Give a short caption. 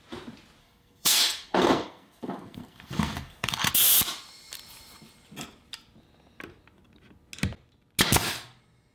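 Bostitch 18-gauge pneumatic brad nailer firing 1¼-inch nails into wood.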